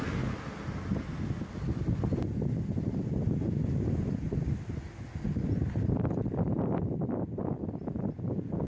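Wind buffeting the camera's microphone, a loud, uneven low rumble. About five and a half seconds in it turns to short irregular crackles.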